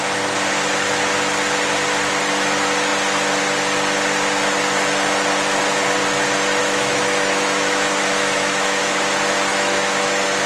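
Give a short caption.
Steady hiss with a constant electrical hum and no distinct events: the room tone of a still, dark room.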